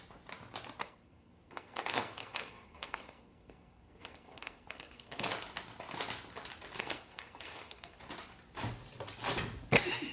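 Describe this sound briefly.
Stiff pet-food bag crinkling and rustling in irregular bursts as a cat rummages with its head inside it.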